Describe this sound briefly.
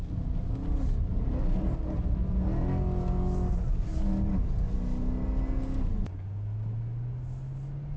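BMW E90 M3's S65 V8 with aftermarket exhaust, heard from inside the cabin, revving up and down under throttle.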